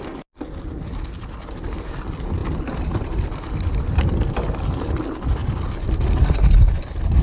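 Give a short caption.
Orbea Alma mountain bike ridden fast over rocky desert singletrack: tyre noise and the bike rattling over rock, with an uneven, surging low rumble of wind on the camera microphone and a few sharp clacks of rock strikes.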